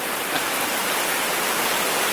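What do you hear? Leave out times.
Shallow mountain river rushing over a stony bed: a steady hiss of flowing water.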